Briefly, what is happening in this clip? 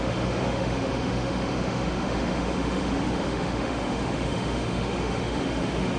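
Hydraulic excavator's diesel engine running steadily, with a few short metallic clanks.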